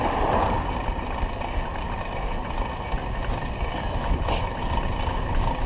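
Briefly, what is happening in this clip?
Steady wind and road noise on the microphone of a road bike riding along a paved road, a constant low rush. Three short, falling whistle-like sounds come through it.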